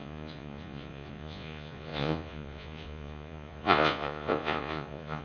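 A few sharp knocks and clatters in a kitchen, one about one and a half seconds in and a quick run of them around three and a half to four and a half seconds in, over a steady low background noise.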